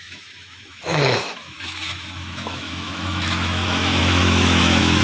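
A motor vehicle's engine running with a steady low hum, growing louder over a few seconds and easing off near the end. A short sound sliding downward in pitch about a second in.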